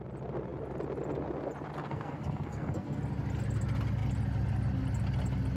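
Car engine running with road noise, heard from inside the moving car; the low engine hum grows louder and steadier from about halfway through.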